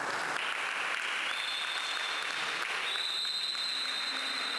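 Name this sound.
applause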